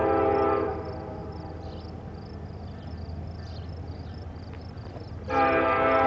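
Diesel locomotive's multi-chime air horn, sounding from the approaching train, which is not yet in sight. One blast ends about a second in and a second blast comes about five and a half seconds in, with a low steady rumble between them.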